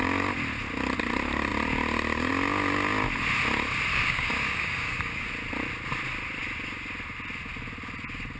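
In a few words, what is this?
motorcycle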